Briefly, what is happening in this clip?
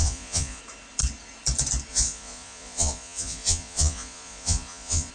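Typing on a computer keyboard.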